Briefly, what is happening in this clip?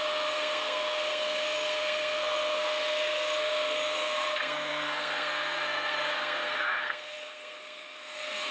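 Dyson DC14 upright vacuum cleaner running on its newly fitted motor: a steady high whine over loud rushing airflow, with the clutch-driven brush bar spinning. The rushing noise changes in tone a few times along the way.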